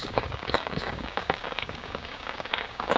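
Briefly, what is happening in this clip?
Steady rain.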